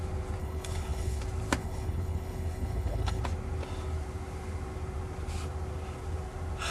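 Steady low rumble of cabin noise inside a stopped electric Waymo Jaguar I-Pace waiting at a red light, with a faint steady hum, a few small clicks, and a brief hiss near the end.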